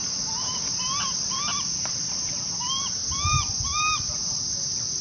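A steady high drone of insects with about six short animal calls, each rising and falling in pitch, coming in two groups of three. A soft low thump comes partway through.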